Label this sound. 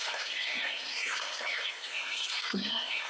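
birds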